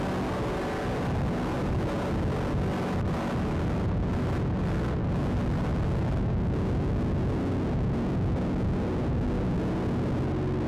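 Lo-fi band demo recording driven into heavy distortion: a loud, clipped wall of noise with a rumbling low end and no clear notes.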